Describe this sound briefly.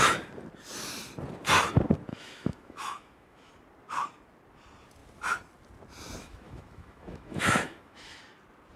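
Rock climber breathing hard under strain.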